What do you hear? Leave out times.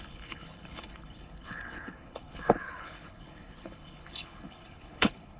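Cleaver chopping into an animal's skull on a wooden chopping block.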